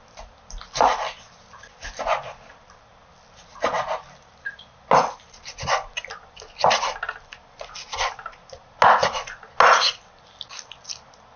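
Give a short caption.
Chinese cleaver chopping a green pepper on a thick wooden chopping board.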